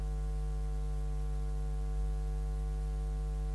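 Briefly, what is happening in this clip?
Steady electrical mains hum: a low, unchanging hum with a stack of fainter higher overtones above it.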